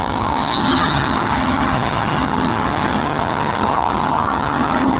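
City street traffic: cars driving past on the road, a steady noise of engines and tyres.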